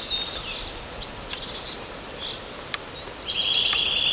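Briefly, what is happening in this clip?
Woodland songbirds singing.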